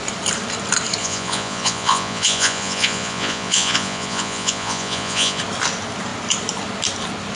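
A person biting and chewing chicken, with irregular sharp crunches and clicks, over a faint steady low hum.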